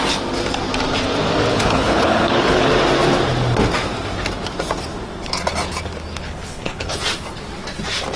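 Rubber cushion being pressed and worked by hand into a corner of a sewing-machine table cutout: a steady rubbing noise for about four seconds, one sharp knock, then a few light taps and clicks.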